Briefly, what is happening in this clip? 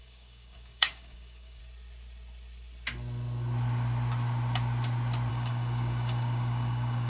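Bacon frying in a pan, with scattered sharp pops and crackles.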